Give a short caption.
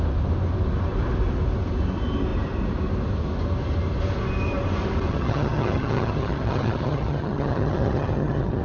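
Freight train autorack cars rolling past at close range: a steady, loud rumble and rattle of steel wheels on the rails.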